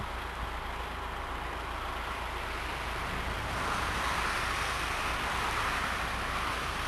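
Steady rush of motorway traffic, mostly tyre noise on the autobahn, swelling slightly about three and a half seconds in as vehicles pass close.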